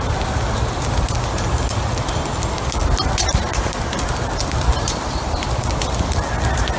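A burning pile of brush and branches crackling, with irregular sharp pops scattered throughout.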